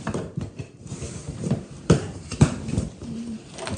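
Cardboard shipping box being handled and its flaps pulled open: irregular knocks, taps and scrapes of cardboard, the two loudest knocks a little after two seconds in.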